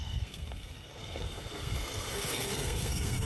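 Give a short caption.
Electric RC drift car (Yokomo YD2 chassis) running on concrete.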